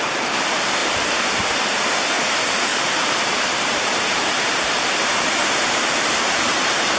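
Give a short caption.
Waterfall of about ten-odd metres: water rushing steadily over rock and into a pool and stream.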